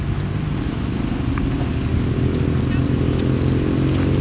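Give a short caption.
A motor vehicle's engine running steadily close by.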